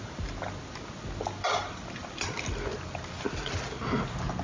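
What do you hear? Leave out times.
Chewing and crunching of fried whole chicken wings as they are torn apart and eaten, faint, with scattered sharp crackles.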